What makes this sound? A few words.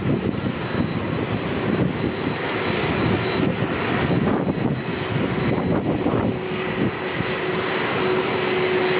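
aircraft engine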